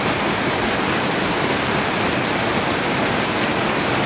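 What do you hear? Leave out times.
Heavy rain falling steadily: a dense, even hiss of rainfall with no single drops or thunder standing out.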